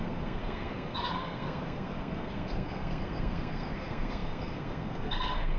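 Strong wind blowing through young willow trees and across the microphone. A short, harsh animal call sounds twice, about four seconds apart, with faint birdsong in between.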